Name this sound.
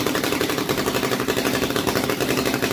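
lawn mower engine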